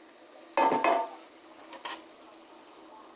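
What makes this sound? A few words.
fork scraping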